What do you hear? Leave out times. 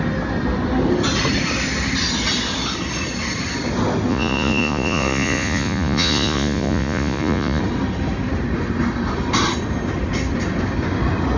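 Norfolk Southern freight train's cars rolling past with a steady rumble, wheels squealing against the rails now and then in high-pitched ringing squeals.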